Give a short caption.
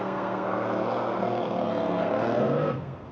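Formula Offroad hillclimb car's engine held at high revs under full load as it climbs a steep sand slope, wheels spinning. The engine note holds high and fairly steady.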